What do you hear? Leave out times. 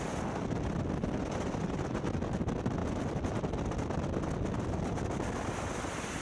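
Steady rush of wind and water from a jet boat travelling at about 80 km/h, with wind buffeting the microphone.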